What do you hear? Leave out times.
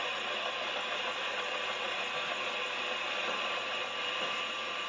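Steady engine noise, even and unbroken, with no rhythm or change in pitch.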